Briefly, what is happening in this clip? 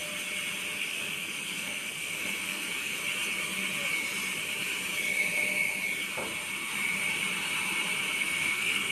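Sawmill's large vertical band saw running, a loud steady high-pitched whir.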